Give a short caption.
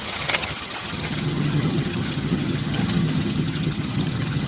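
Rain falling steadily as a hiss with many small drop clicks.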